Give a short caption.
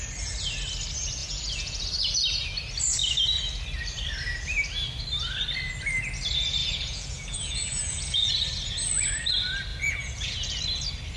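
Spring songbird chorus: many birds singing and calling at once in a dense, overlapping run of chirps and short trills, over a steady low rumble.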